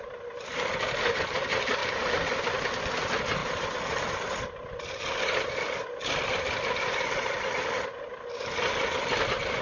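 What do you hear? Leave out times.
A hand-held turning tool cutting into a large wooden blank spinning on a wood lathe, giving a continuous rough scraping and rasping of wood being cut away.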